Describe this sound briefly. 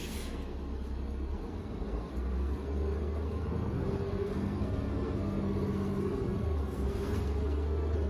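A 2000-series DC Circulator transit bus heard on board: its engine runs with a steady low drone.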